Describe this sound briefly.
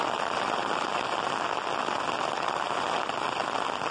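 Rain falling steadily on clay-tiled roofs: a dense, even hiss.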